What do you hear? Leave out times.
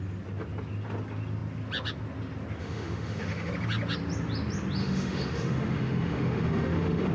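Sooty-headed bulbuls in breeding condition giving bouts of rapid, high chattering calls several times.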